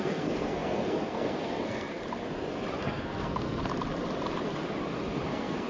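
Ocean surf washing onto the beach, mixed with wind: a steady rushing noise.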